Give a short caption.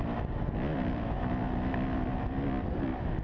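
Motocross dirt bike engine revving hard and backing off again and again as the rider works through the gears, heard from a helmet camera with wind noise on the microphone.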